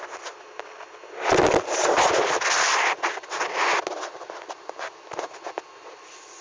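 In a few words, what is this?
handling noise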